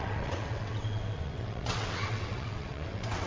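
Badminton racket strikes on a shuttlecock during a doubles rally: a few sharp hits, the loudest about two seconds in and again near the end, over a steady low hum in the hall.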